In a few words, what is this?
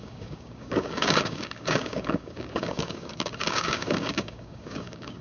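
grow bag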